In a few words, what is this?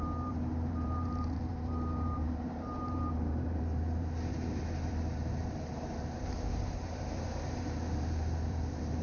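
construction machine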